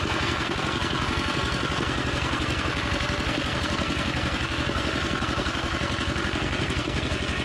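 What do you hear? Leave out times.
Yanmar two-wheel hand tractor's diesel engine running steadily under load as it pulls a harrow through flooded paddy mud, a fast, even chugging.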